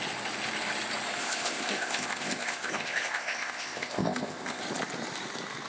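Steady rushing outdoor noise, with a few short knocks and faint chirps in the middle of it.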